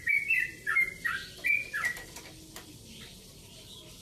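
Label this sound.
bulbul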